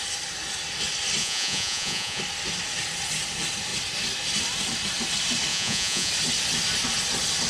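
Saddle-tank steam locomotive approaching with steam hissing loudly and steadily.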